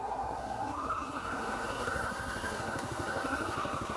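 Fire engine's siren wailing as the truck drives away. The tone jumps up about a second in, holds, then slides down again. Under it, the 2022 Kawasaki KLR650's single-cylinder engine idles with an even pulse.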